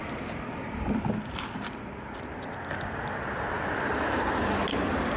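Road traffic passing on the bridge, the noise of an approaching car swelling toward the end. Over it come a few light metallic clicks and clinks as the magnet and its finds are handled, with one sharper click near the end.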